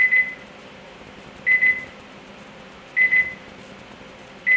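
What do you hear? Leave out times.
PS134 Pro air-conditioning service station beeping.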